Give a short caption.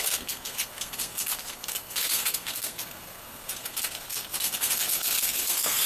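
Sheets of paper and cardstock being handled and shuffled by hand.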